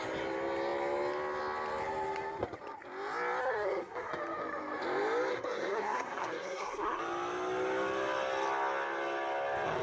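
Drift car's engine revving hard as it slides sideways, its pitch climbing and dropping again and again, with a sharp crack about two and a half seconds in.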